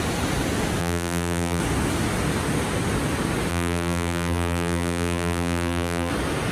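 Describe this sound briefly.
Shell Falls, a waterfall pouring through a rock gorge, rushing steadily: an even, unbroken noise with no separate events.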